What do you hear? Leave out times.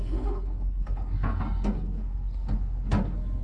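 Several sharp metal knocks and clanks as parts are handled inside a condenser cabinet.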